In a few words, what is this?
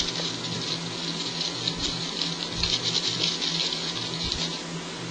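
rolling paper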